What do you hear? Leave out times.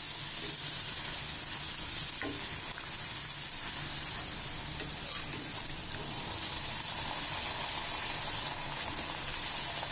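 Poori deep-frying in hot oil in an iron kadai: steady sizzling.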